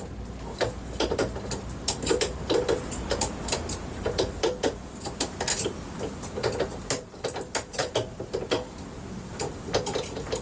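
Steel scribe poking and scraping inside a hole saw held in a drill press chuck, working loose the steel disc stuck in the cutter: irregular small metallic clicks and taps, several a second, some with a short ring.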